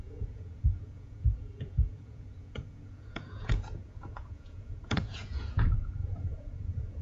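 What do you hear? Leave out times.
Irregular computer mouse and keyboard clicks, about ten scattered sharp taps, some in quick pairs.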